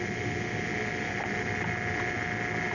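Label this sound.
camcorder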